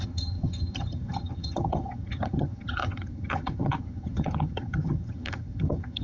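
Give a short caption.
Dog gnawing and crunching on a hard "everlasting" chew treat.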